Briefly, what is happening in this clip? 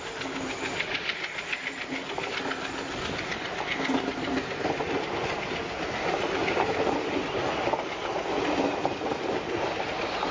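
A long rake of Indian Railways passenger coaches rolling past close by, the wheels clattering steadily over the rail joints.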